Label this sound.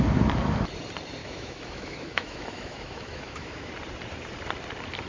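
wind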